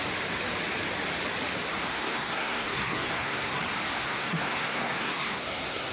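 Shallow creek running over and around rocks: a steady rush of flowing water.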